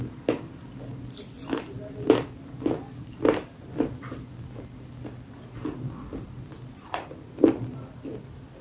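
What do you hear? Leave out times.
Close-up crunching as a person bites off and chews pieces of a dry grey chalky slab.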